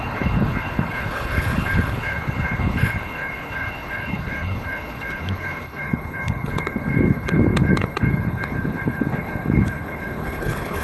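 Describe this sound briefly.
Railway level-crossing warning bells ringing steadily with the boom gates down, signalling an approaching train. Irregular low rumbles sound underneath.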